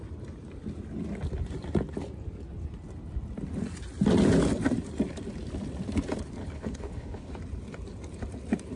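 Live crayfish being dumped from a mesh net bag into a plastic cooler: a burst of rattling and rustling about halfway through, with scattered small clicks of the crayfish and bag against the plastic before and after.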